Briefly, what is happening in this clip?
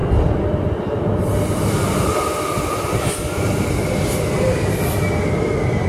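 Queensland Rail ICE electric train rolling slowly over curved track with a low rumble.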